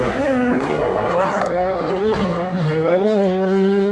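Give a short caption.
2017 Ford Fiesta WRC's turbocharged 1.6-litre four-cylinder engine at full rally pace through a sequence of bends, its note rising and falling with throttle.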